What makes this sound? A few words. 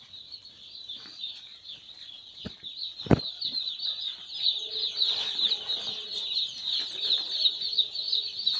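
chicks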